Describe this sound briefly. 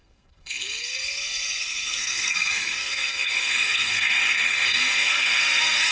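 DeWalt 4-1/2-inch angle grinder switched on.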